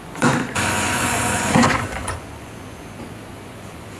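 A sharp knock, about a second of steady hiss, a second knock, then near quiet.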